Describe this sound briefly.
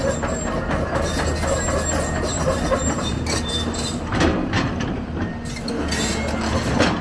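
Komatsu PC240LC crawler excavator's diesel engine running steadily while the machine travels, its steel track chains clanking and squeaking.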